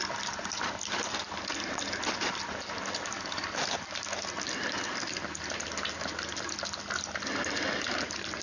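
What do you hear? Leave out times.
Two kittens lapping and slurping yogurt from a stainless steel bowl: a fast, uneven stream of small wet licking clicks, picked up close to the bowl.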